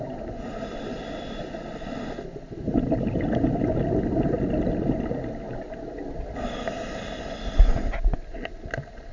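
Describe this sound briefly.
A scuba diver's regulator breathing underwater.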